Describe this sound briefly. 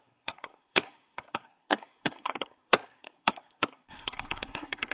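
Tap shoes striking a wooden platform in a fast, dense run of taps.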